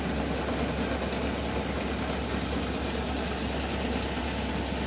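Seed cleaning and treating machinery running steadily, a constant low hum with a faint fast pulsing high above it.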